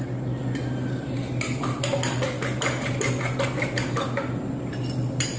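Eggs being beaten in a small bowl, the utensil clicking against the bowl about three or four times a second, starting a second or so in and thinning out near the end.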